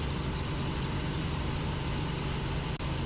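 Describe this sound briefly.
Helicopter in flight: the steady, unbroken drone of its engine and rotor, with a low held hum.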